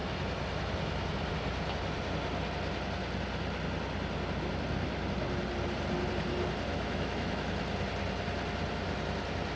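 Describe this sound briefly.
Crane truck's engine running steadily, driving the hydraulics of its truck-mounted loader crane as the crane lifts and swings a load.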